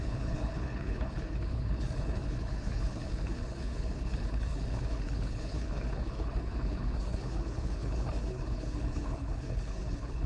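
Steady rush of riding noise from a 2006 Gary Fisher Mullet mountain bike on a gravel trail: tyres rolling and crunching over loose gravel, with heavy wind rumble on the action camera's microphone.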